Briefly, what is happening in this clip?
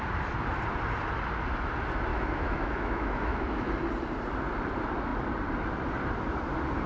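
Jet engines of a Boeing 747-400 giving a loud, steady roar as the four-engined airliner rolls out along the runway just after touchdown.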